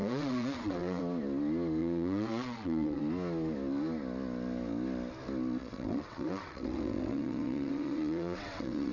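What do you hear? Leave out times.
Enduro motorcycle engine revving up and down continually as the throttle is opened and closed over rough trail. Occasional brief knocks and clatter from the bike running over the ground.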